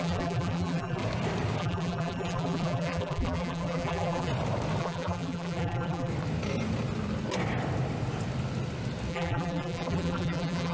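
A pickup's 5.7-litre V8 gas engine running at a steady idle, with a few clicks and knocks over it, the sharpest about a third and two thirds of the way through.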